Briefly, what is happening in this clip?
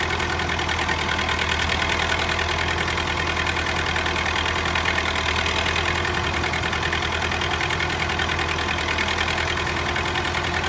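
Tractor diesel engines running steadily at a constant speed, one of them driving a vertical feed mixer wagon through its power take-off shaft.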